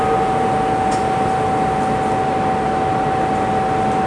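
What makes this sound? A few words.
ventilation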